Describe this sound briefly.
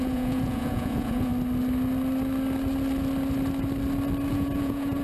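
Onboard sound of a Honda sportbike's inline-four engine at speed on a race track, over heavy wind rush.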